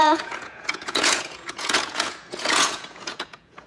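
Plastic toy food and play dishes clacking and rustling as they are rummaged through, in three short runs of clatter about a second apart.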